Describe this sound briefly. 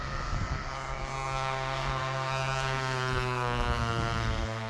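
Radio-controlled model aircraft flying past overhead.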